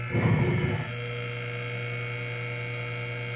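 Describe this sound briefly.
2.25 HP DC treadmill motor from a ProForm 330X, driven by an MC60 speed controller at a moderate setting, running unloaded with its flywheel removed: a steady electric motor hum with several steady tones.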